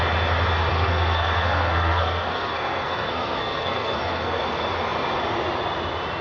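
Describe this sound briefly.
Airbus A400M Atlas landing, its four Europrop TP400-D6 turboprop engines and eight-bladed propellers running loud and steady as it comes in low and rolls along the runway.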